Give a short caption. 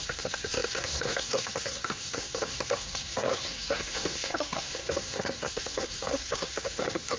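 Chickens pecking feed, a fast, irregular patter of beak taps on the ground and grain.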